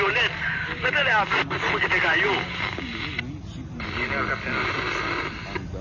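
People talking and calling out over one another, with a low steady hum underneath.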